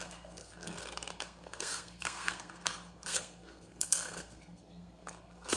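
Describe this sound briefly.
Packaging being handled: irregular crinkling and rustling of paper and plastic, with small taps and clicks as box parts and accessories are picked up and set down on the table. A faint steady hum runs underneath.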